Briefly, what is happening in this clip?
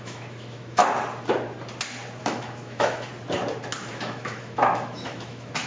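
Forearms and hands knocking against a wooden dummy's wooden arms and trunk in a quick, irregular series of sharp wooden knocks, some with a short ring.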